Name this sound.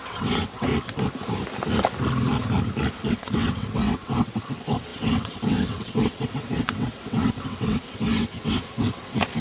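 gorilla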